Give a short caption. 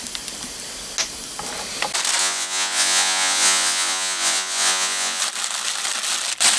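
A few sharp clicks.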